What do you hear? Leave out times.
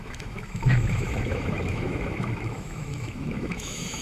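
Scuba diver breathing through a regulator underwater.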